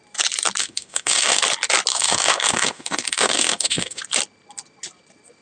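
Foil wrapper of a Topps football card pack being torn open and crinkled: a crackling rustle lasting about four seconds. After that come a few faint clicks as the cards are handled.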